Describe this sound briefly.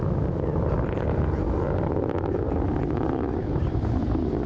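Delta II rocket's launch rumble heard from a couple of miles away: a loud, steady deep rumble with a crackling edge.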